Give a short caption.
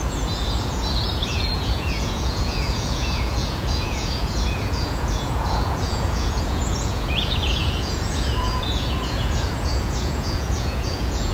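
Several woodland songbirds singing and calling, with short repeated phrases overlapping throughout, over a steady low rumble.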